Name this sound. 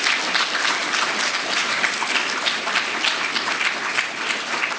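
applause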